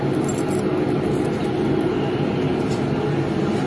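A steady low hum with a faint rushing noise, and a few light rustles or ticks over it.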